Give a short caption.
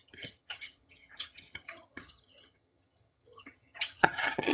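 Close-up mouth sounds of a person eating rice and pork by hand: wet chewing and smacking, with squishing as fingers work the rice.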